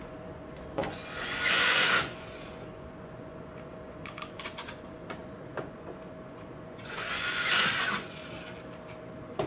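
Power screwdriver run in two short bursts of about a second each, driving screws while a fan is put back together, with small clicks and knocks of parts between the bursts.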